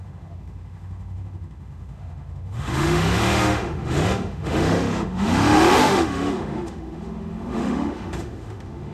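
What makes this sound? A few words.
buggy engine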